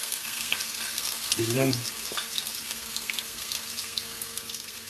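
Diced onions sizzling in hot oil in a frying pan, just tipped in, with a steady hiss and many small crackling pops.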